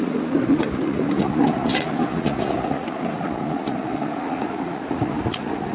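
DECOOL plastic building bricks being handled and pressed together, giving a few sharp clicks over a steady background hum.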